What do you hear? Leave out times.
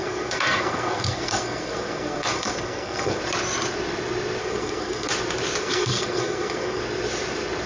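Scattered light clicks and taps of multimeter test leads being handled, their plastic probes and plugs knocking lightly against each other and the desk, about ten in all.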